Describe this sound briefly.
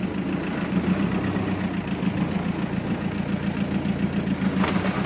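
Volkswagen Transporter van's engine running at low revs as the van creeps slowly along a dirt track, a steady low drone with an even pulse.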